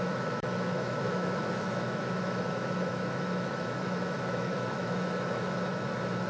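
Induction motor driven by a PWM inverter, running steadily: an even mechanical hum with a steady high whine over it. It cuts off abruptly near the end.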